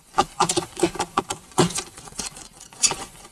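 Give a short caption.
Scattered small clicks and taps of screws and a screwdriver being handled on an all-in-one PC's chassis as its screws go back in.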